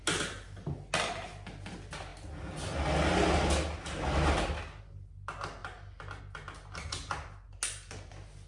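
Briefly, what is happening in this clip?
Scattered clicks, knocks and rustles of handling.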